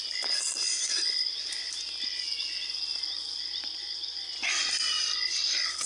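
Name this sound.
insects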